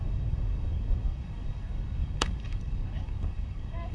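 Wind buffeting the microphone, with one sharp slap of a hand striking a beach volleyball about two and a half seconds in.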